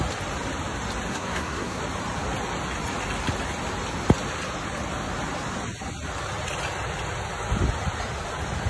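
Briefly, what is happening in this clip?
Rain falling steadily, with occasional low rumbles of wind buffeting the microphone.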